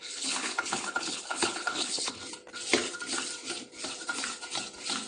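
Gram-flour (besan) batter being stirred briskly in a stainless steel bowl: quick, irregular scraping and clinking against the steel, with one louder knock about two and a half seconds in.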